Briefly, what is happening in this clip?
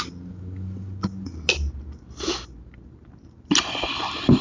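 Close-up eating sounds from a seafood boil of shrimp and mussels in sauce: wet chewing and smacking in short separate bursts.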